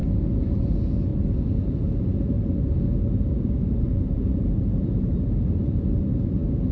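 Steady low rumble of an Airbus A320neo's engines and airflow heard from inside the cabin during the climb after takeoff, with a steady hum tone running through it.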